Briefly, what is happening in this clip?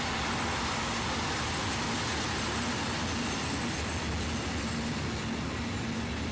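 A freight train hauled by a Vossloh G2000 BB diesel locomotive approaches and passes at speed, pulling a long train of dump wagons.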